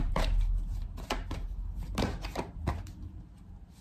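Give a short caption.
Divination cards being shuffled and handled.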